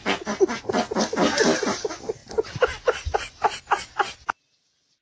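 Loud, hearty laughter in quick repeated bursts, about four or five a second. It cuts off abruptly about four and a half seconds in.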